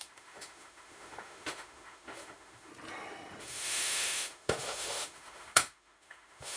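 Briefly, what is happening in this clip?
Plastic-wrapped biscuit packs crinkling and knocking as they are set into a cardboard shoebox.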